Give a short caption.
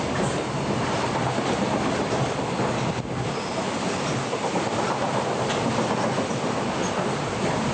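Electric-locomotive-hauled container freight train running through a station without stopping: it grows steadily louder as it approaches.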